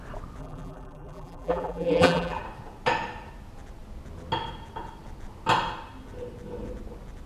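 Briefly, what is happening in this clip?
Metal parts of a cylinder boring bar clinking and knocking as they are handled and set down on a steel stand: about half a dozen sharp metallic knocks with brief ringing.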